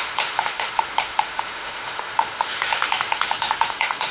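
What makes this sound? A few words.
stirring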